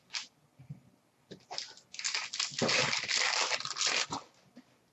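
A wrapper on an Upper Deck SP Authentic hockey card pack crinkling and tearing as the pack is ripped open by hand. A few light clicks come first, then a dense crackly rustle lasting about two and a half seconds.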